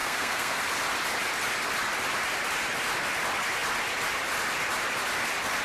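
Audience applauding, a loud, dense and steady clapping.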